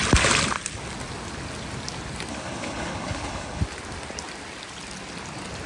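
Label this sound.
water splash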